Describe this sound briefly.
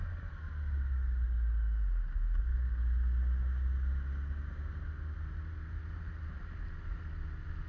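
Yamaha FZ8N's 779 cc inline-four engine heard from a camera mounted on the fuel tank.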